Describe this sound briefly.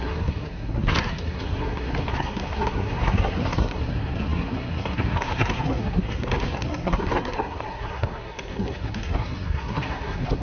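Wind buffeting the microphone of a camera riding on a mountain bike over a dirt forest trail, with a steady rumble of tyres and frequent short knocks and rattles from the bike over bumps.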